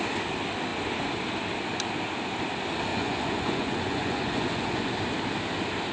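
Steady rush of ocean surf and wind, with one faint click about one and a half seconds in.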